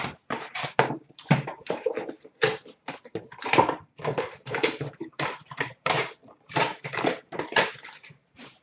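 Foil trading-card pack wrappers being torn open and crinkled by hand: a rapid, irregular run of crackles and rustles.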